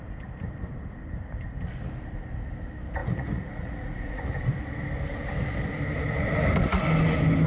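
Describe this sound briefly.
Bombardier Flexity 2 tram approaching, passing and running away on ballasted track.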